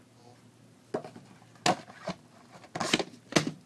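Several light clicks and knocks of plastic VHS cassettes and cases being handled and set down, starting about a second in.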